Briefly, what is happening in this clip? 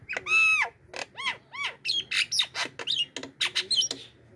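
Javan myna calling in quick, loud strings of short, sharp shrieks and chirps, broken by a few lower, throaty phrases.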